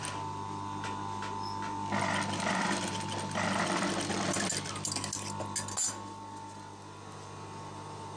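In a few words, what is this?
sewing machine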